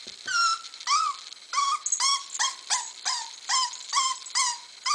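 Seven-week-old puppy whining in a run of about eleven short, high cries, roughly two a second, each rising and then falling in pitch. It is hesitating at the top of a staircase it is reluctant to go down.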